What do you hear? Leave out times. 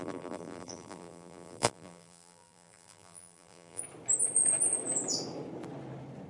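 Chalkboard being handled: an eraser rubs across the board and a sliding board panel is moved, with high squeaks over the top. The noise comes in two stretches.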